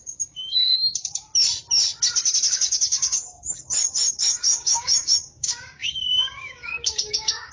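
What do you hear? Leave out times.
White-rumped shama (murai batu) singing nonstop: a varied run of loud whistled phrases, fast trills and rapid clicks.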